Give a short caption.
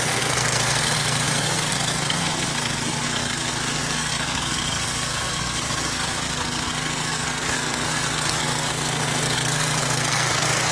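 Ariens two-stage snowblower with its engine running steadily under load while it clears snow, the auger and chute throwing snow.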